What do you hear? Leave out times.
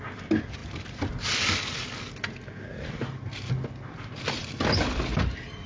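Plastic freezer drawer of a Hotpoint fridge freezer being slid and handled.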